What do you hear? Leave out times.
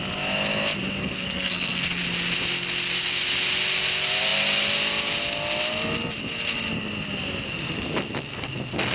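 Honda CBR sport bike's engine, heard from a camera on the bike, accelerating hard through the gears.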